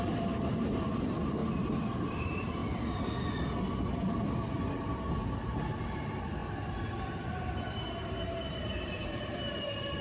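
An E657 series electric limited express train rolling into a station platform and slowing. It gives a steady rumble with thin squealing tones that slowly fall in pitch, and the sound eases off gradually as the train loses speed.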